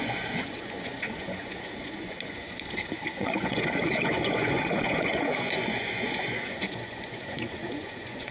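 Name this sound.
diver bubbles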